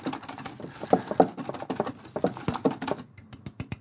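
Wire whisk beating thick batter in a stainless steel bowl, with the wires clicking and tapping rapidly and unevenly against the bowl as water is worked in. Near the end it thins to a few separate clicks.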